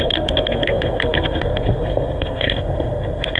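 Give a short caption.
Dense, irregular patter of small sharp ticks, typical of raindrops striking an outdoor camera's housing and microphone, over a steady background hiss.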